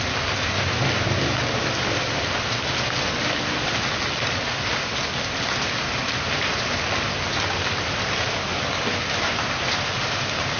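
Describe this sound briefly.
Steady rain falling, a continuous hiss of drops with a few louder drip ticks, and a faint low drone underneath.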